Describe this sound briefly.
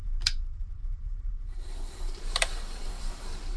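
Steady low drone of the ferry's engines, with a few sharp clicks of a bunk's wall-lamp switch being pressed.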